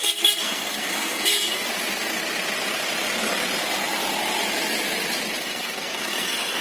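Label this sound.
car horn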